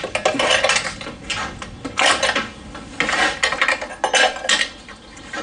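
Irregular light metallic clinks and clatter of a metal puller tool working among the HT leads to pull the plug connectors off a VR6 engine's spark plugs, the sharpest clinks about two and four seconds in.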